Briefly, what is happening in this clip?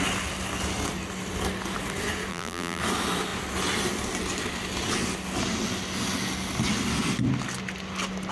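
Painter's masking tape being peeled off a freshly painted riveted aluminium boat hull.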